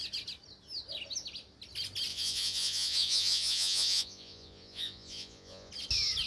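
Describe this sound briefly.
Male baya weaver chirping and chattering at its hanging nest.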